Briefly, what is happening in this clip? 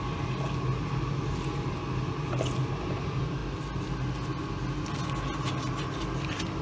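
A steady low hum.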